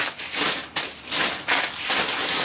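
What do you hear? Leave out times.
A thin plastic shopping bag rustling and crinkling as foil emergency-food pouches are handled and packed into it, in a quick run of irregular crinkles and rustles.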